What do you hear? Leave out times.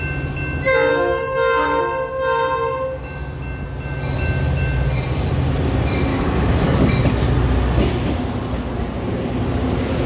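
Grade-crossing bells ringing steadily over the low rumble of an approaching diesel train.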